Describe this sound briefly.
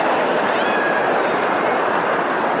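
Steady rush of water on choppy open water.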